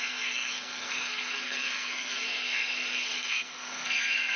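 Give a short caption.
Handheld angle grinder grinding the weld seam on a 4-inch carbon steel pipe.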